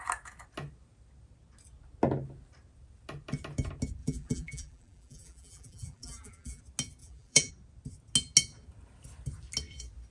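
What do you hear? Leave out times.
Irregular light clinks, taps and knocks of paint jars, tools and a brush against paint dishes as paints are set out and yellow is mixed into white; some clinks ring briefly.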